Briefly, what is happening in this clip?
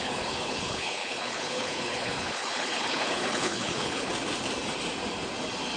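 Freight train of empty coal hopper cars rolling past: steady noise of steel wheels on rail, with the clatter of the cars and thin steady ringing tones from the wheels over it.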